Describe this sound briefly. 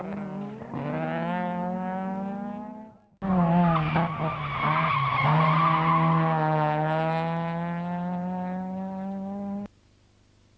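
Rally car engines revving hard as the cars pass, the pitch climbing and falling in steps with gear changes and lifts off the throttle.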